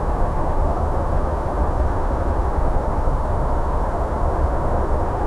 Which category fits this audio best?
Soundscapes > Urban